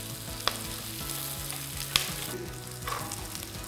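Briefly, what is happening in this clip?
Shallots and curry leaves frying gently in ghee, stirred with a silicone spatula that gives a few light clicks against the pot.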